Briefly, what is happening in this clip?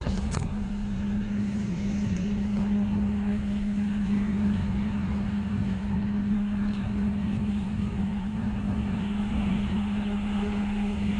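Car engine and road noise while driving at a steady speed: an even hum with overtones under a hiss that grows slightly louder.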